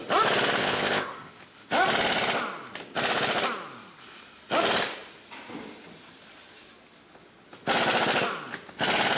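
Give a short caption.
Pneumatic impact wrench driving a car's wheel nuts: about ten loud, rattling bursts in quick succession, the first with a rising and falling whine as the tool spins up.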